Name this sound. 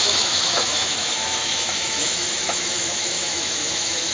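angle grinder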